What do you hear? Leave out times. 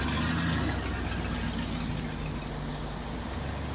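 A motor vehicle passing close by on a wet road.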